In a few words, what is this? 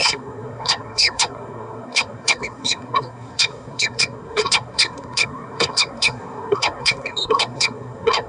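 peregrine falcon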